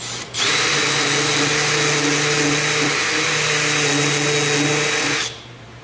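A handheld power tool gives a brief blip, then runs steadily for about five seconds and cuts off suddenly.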